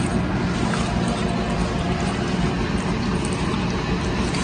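Kittens eating kibble from a bowl: faint, scattered chewing clicks over a steady low background rumble.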